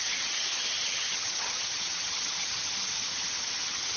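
Compressed air hissing steadily out of a car tyre as it is deflated for a puncture repair, cutting off suddenly.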